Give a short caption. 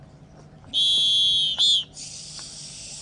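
Drill instructor's whistle.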